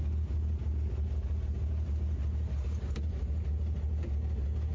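Cessna 182's piston engine and propeller running steadily, a loud low drone heard from inside the cabin. A single sharp click sounds about three seconds in.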